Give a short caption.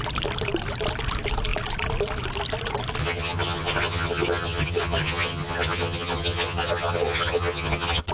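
Water fountain trickling: a thin stream of water falling and splashing steadily into a pool.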